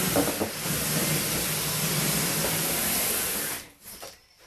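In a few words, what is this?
cardboard box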